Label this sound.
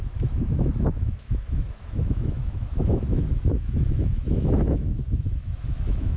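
wind noise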